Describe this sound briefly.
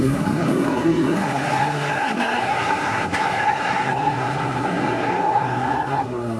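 Modified off-road 4x4's engine revving hard under load in mud.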